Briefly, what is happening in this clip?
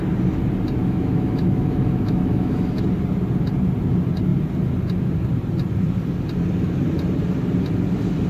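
Steady engine and road noise heard inside a small car's cabin as it drives along.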